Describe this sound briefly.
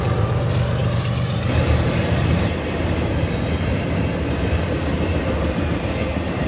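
A CSX train passing close by, its wheels clattering and rumbling over the rails.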